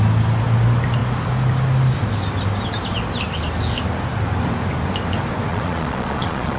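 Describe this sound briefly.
Small fountain jet in a water-filled bird bath splashing and dripping, a steady patter of water with many small drips.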